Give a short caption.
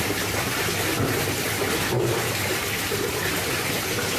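Water from a small garden waterfall spilling down a rock wall into a fish pond, a steady splashing rush.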